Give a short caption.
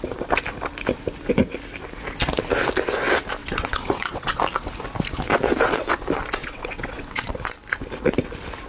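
Close-miked eating of steamed chicken: irregular wet chewing and lip-smacking clicks, with louder spells of mouth noise now and then.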